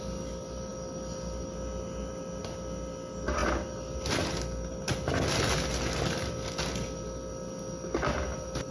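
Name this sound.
plastic bag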